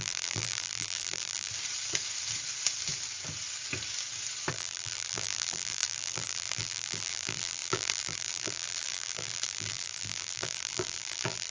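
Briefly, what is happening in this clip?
Chopped onion frying in hot oil in a stainless steel pan, a steady sizzle, while a wooden spatula stirs it with frequent scraping clicks and knocks against the pan.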